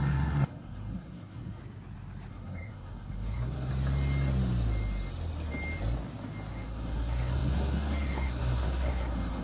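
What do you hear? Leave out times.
Bulldozer diesel engine revving up and dropping back again and again as the dozer works under load pushing stone.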